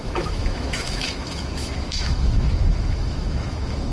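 Tools handled on a wooden work table: a few light clicks and one sharp click about two seconds in, as a steel tape measure is brought out to measure the stone, over a low steady rumble.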